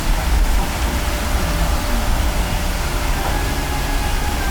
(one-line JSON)
{"title": "Rogalinek village, Polska - tractor repair", "date": "2022-07-23 14:06:00", "description": "a man repairing a tractor in a barn and listing to a radio. muffled sounds of tools and parts being moved around. wind in trees nearby (roland r-04)", "latitude": "52.25", "longitude": "16.90", "altitude": "59", "timezone": "Europe/Warsaw"}